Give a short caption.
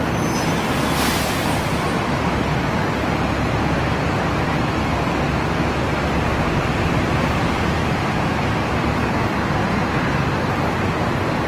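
Steady city street traffic heard from above: double-decker buses and cars running past in a continuous rumble.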